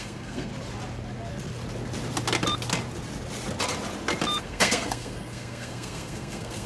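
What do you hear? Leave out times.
Supermarket checkout barcode scanner beeping as items are scanned: six short beeps at uneven intervals, among the knocks of groceries set down on the counter, over a steady low hum.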